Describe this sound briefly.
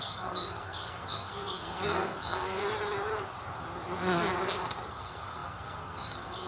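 Honeybees buzzing at the entrance slot of a log hive, several bees flying close past in turn so the wavering hum swells and fades again.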